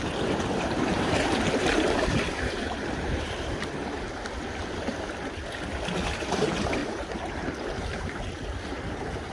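Wind buffeting the microphone over small sea waves washing against the rocks of a stone breakwater, a steady rushing noise that swells a second or two in and then eases.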